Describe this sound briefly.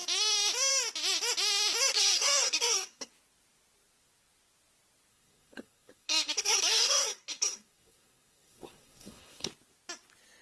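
Squeaker inside a fabric dog frisbee being chewed by a puppy.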